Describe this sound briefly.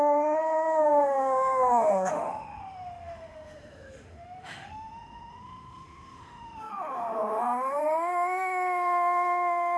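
Small poodle howling in long drawn-out howls that rise and fall slowly in pitch.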